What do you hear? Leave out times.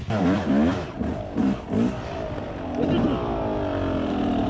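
Dirt bike engine revving up and down continuously as it is ridden over rough, snowy trail, heard from the rider's helmet.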